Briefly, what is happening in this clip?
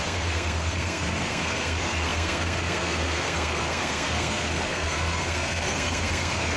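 Small waves washing up a sandy beach: a steady wash of surf that swells and eases slowly, over a constant low hum.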